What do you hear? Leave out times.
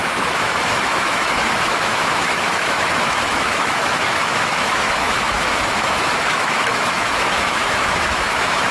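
Steady splashing rush of spring water pouring from a small spout over a log edge into a shallow stream pool.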